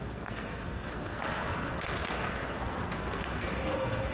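Ice hockey play: skate blades scraping on the ice with several sharp clacks of sticks and puck, the loudest a little after halfway.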